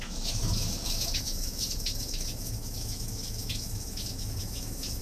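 Motorhome shower running: a steady hiss of water spraying into the small shower stall.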